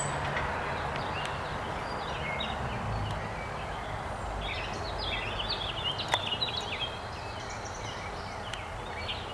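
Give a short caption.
Outdoor ambience of several birds chirping and singing over a steady background noise.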